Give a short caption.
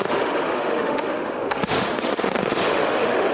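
Aerial fireworks display: a continuous wash of bursting and crackling with many sharp bangs over it.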